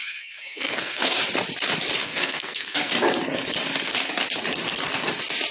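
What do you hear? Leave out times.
A plastic packet crinkling as flour is shaken from it into a glass bowl of batter.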